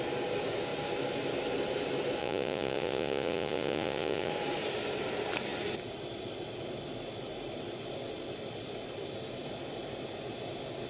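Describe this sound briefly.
Steady jet engine and rushing-air noise inside an F/A-18F Super Hornet's cockpit, from its twin turbofans and airflow over the canopy.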